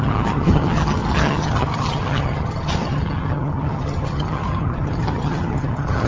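Light irregular clicks and scrapes of a climber moving up a granite crack: hardware jangling on the harness and hands and shoes scuffing the rock, over a steady low rumble.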